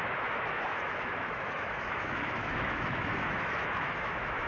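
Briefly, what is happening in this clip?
Snow and rock avalanche: a steady rushing hiss.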